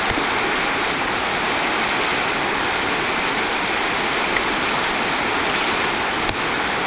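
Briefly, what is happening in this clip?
Whitewater river rapid: loud, steady rush of broken water, with a few brief low bumps.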